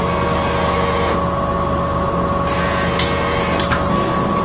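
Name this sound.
bill acceptor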